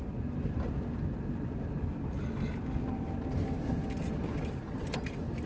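Car interior noise while driving: steady engine and tyre rumble, with a few sharp clicks and rattles near the end.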